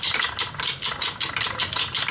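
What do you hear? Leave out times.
Hydraulic press working a press brake punch down into a V-die to bend a steel strip.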